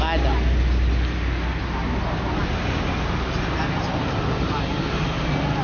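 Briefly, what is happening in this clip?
A motor vehicle passing on the road.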